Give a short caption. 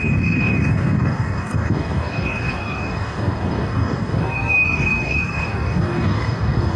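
Freight train of covered grain hopper cars rolling past: a steady low rumble with faint knocks, and the wheels squealing in several drawn-out high notes.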